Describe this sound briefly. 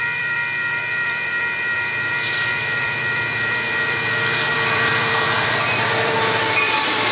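A railroad grade-crossing bell rings steadily over the growing rumble of approaching Union Pacific diesel locomotives.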